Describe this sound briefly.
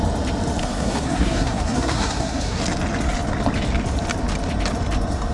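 Small whole fish frying in hot oil in a skillet on a Coleman camp stove: a steady sizzle with scattered crackles over a steady low rumble.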